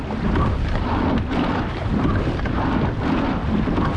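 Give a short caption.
Heavy wind buffeting the microphone of a camera fixed on a moving rowing boat. Under it is a noisy rush of water along the hull and oars working in the water.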